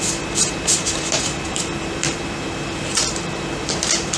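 MetaZoo trading cards being flicked through by hand: a string of soft papery clicks and slides at an uneven pace, with a couple of sharper snaps.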